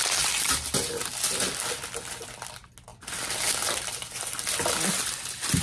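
Small plastic zip-lock bags of diamond-painting drills crinkling as they are handled, with a brief pause about halfway through.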